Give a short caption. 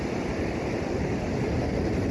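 Ocean surf breaking on the beach at night.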